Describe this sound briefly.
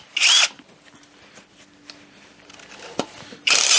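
Impact gun spinning off crusty engine-bracket bolts in short bursts.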